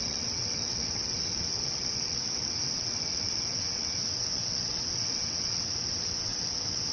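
Steady chorus of night insects: one continuous high-pitched trill that does not let up.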